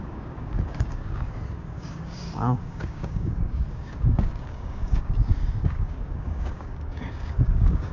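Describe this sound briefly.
Footsteps walking on a sandy, rocky trail, irregular soft thuds under a continuous low rumble on a moving handheld camera's microphone.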